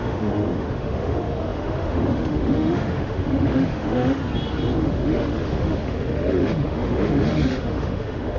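Several off-road racing motorcycles revving on the course, their engine notes rising and falling over one another.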